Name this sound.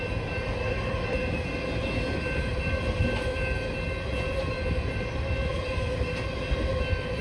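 freight train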